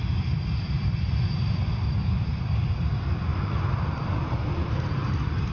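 Panavia Tornado's twin RB199 turbofan engines at taxi power: a steady low rumble under a high whine that falls slightly in pitch, with a rushing swell of jet noise around the middle as the jet rolls past.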